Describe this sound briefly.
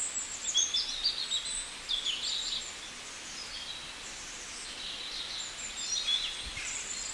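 Several birds chirping and calling in short, quick phrases and trills, one after another, over a faint steady background hiss.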